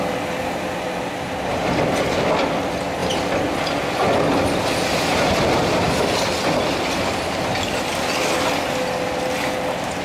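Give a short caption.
Cat 336 Next Generation hydraulic excavator at work on demolition: the machine runs steadily with a constant whine.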